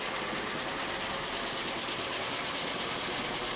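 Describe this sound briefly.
Logging helicopter flying overhead with a load on a long line, its rotors beating steadily.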